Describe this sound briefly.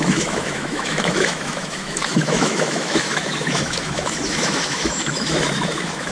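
Double-bladed kayak paddle dipping and splashing in calm river water, stroke after stroke, with the water lapping around an inflatable kayak.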